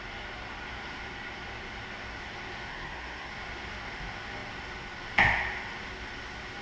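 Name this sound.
range hood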